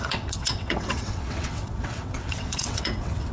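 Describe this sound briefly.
Irregular metallic clicks and clinks from a ratchet and socket on the crankshaft pulley bolt and a screwdriver against metal, as the engine is turned over by hand and the stretch-fit accessory belt is pried off the vacuum pump pulley.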